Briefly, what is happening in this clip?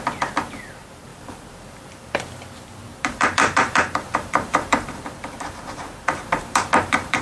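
Wooden stick tapping and scraping against the canoe's wooden gunwale and deck plate as thick silica-filled epoxy is packed into the joint.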